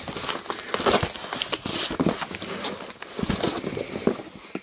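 Cardboard shipping box being handled and opened up close: irregular rustling, scraping and knocks of cardboard and packing, quieter near the end.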